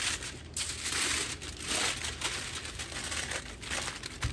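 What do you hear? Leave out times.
Aluminium foil crinkling and rustling as it is folded and pressed tightly around a rack of ribs.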